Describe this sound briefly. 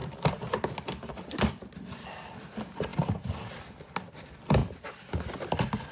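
Cardboard shipping box being handled and opened by hand: irregular sharp clicks and knocks, a few of them louder, at uneven intervals.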